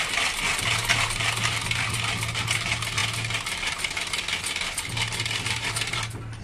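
A mathani hand whisk churning kadhi batter of gram flour, sour curd and water in a metal pot: fast splashing with metal clattering against the pot, stopping a little before the end.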